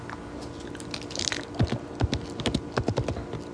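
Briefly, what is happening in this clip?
Typing on a laptop keyboard.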